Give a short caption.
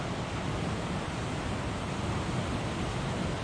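Whitewater rapids rushing.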